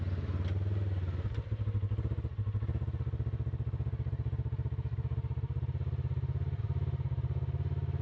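Vehicle engine running steadily with a deep drone; about one and a half seconds in it takes on a fast, regular throb that holds to the end.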